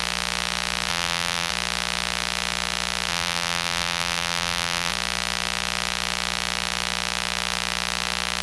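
Steady hiss with a constant electrical hum from the recording equipment, unchanging throughout; no voice is picked up.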